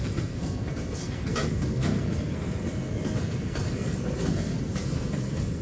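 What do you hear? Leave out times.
Kansas City Southern de México freight train of steel gondola cars rolling past: a steady low rumble of wheels on rail with scattered clicks and knocks.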